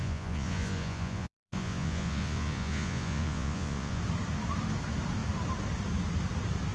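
Steady outdoor background noise with a low rumble, broken by a moment of dead silence at an edit cut just under one and a half seconds in.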